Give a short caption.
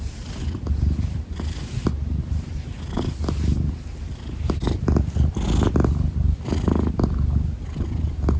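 Tortoiseshell cat purring faintly and steadily while being stroked, with soft rustles of the hand moving over its fur and the duvet.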